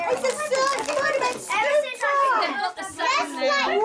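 Children's voices talking over one another, high-pitched.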